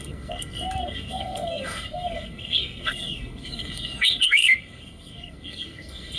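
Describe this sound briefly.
Red-whiskered bulbul singing four loud, short, high whistled phrases, with steady high chirping between them.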